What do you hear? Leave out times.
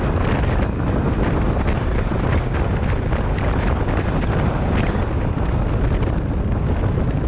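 Steady wind rumble buffeting the microphone over the running noise of a moving vehicle, with no pauses.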